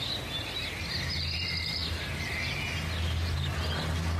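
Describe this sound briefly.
Birds chirping and calling faintly in short, scattered notes, over outdoor ambience.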